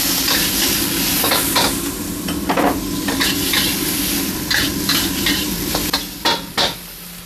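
Prawns sizzling in a wok over high heat while a metal wok ladle stirs them, scraping and clanking against the wok at irregular moments. The sizzle drops away near the end.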